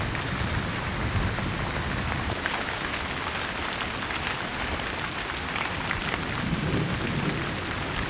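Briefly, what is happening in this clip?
Steady rain falling.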